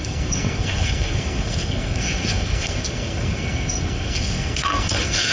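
Scissors snipping a nylon cord, a few sharp clicks and a short cutting snip near the end, after light handling of the cord.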